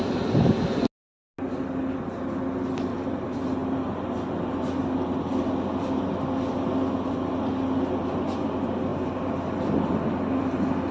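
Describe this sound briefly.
Steady low drone of a car ferry's engines heard from the open deck, mixed with wind on the microphone and the wash of the sea.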